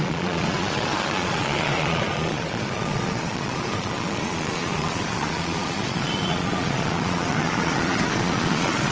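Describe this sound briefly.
Slow, dense street traffic: many motorcycle and car engines running close by.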